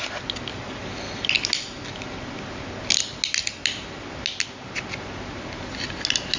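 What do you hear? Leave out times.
Unboxing handling noise: scattered clicks and taps from a cardboard box being opened.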